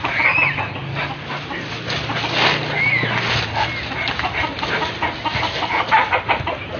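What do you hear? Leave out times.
Chickens clucking with a few short calls, over rustling and crackling footsteps in dry grass and dead leaves.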